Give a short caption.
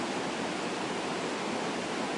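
Shallow river rapids running over rocks: a steady, even rush of water with no separate splashes or calls standing out.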